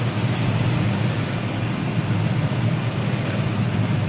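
Steady low drone of a John Deere 6R-series tractor's engine, heard from inside its cab, with the combine harvester running close alongside.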